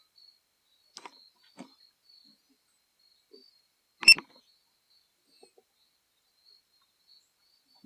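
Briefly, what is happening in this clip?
Handling noise on a drone's remote controller.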